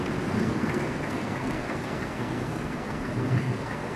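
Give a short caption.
Audience applause and crowd noise, a dense roar that swells louder several times.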